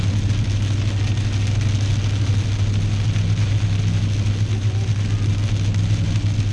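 A car driving in the rain, heard from inside: a steady low drone of engine and tyres under a constant hiss of rain and spray on the car.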